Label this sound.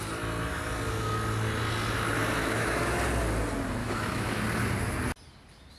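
vehicle, birds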